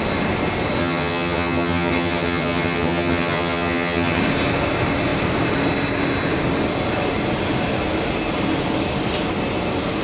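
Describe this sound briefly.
Heavy-duty lathe turning a large steel disc while the cutting tool faces it: a steady metal-cutting noise over the machine's running, with a high-pitched whine held throughout.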